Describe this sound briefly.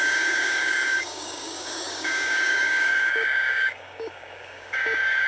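Emergency Alert System data bursts broadcast by an AM station and heard through a radio's speaker during a Required Weekly Test.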